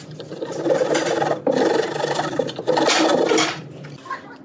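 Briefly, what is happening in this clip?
Wooden mallet knocking glued dowels into a pine table base.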